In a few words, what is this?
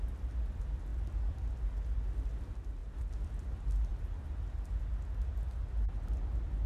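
rain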